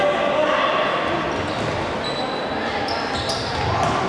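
Indoor football being played in a sports hall: the ball kicked and bouncing on the hall floor, with players' shouts echoing in the large room. A few short high squeaks come in the second half.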